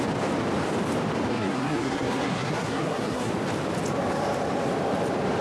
Rue des Tribunaux, Saint-Omer, France - St-Omer-Cathédrale
Cathédrale de St-Omer - intérieur
Jour de grand vent
ambiance.
Hauts-de-France, France métropolitaine, France